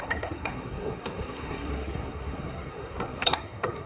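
Aluminium rocker covers being handled and lifted on a Royal Enfield Classic's cylinder head, with the engine stopped. Light metal clicks and clinks come a few at a time, loudest and busiest about three and a half seconds in, over a low steady background hum.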